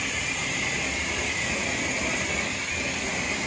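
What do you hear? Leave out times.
Water spraying in a steady hiss, washing down a pickup truck.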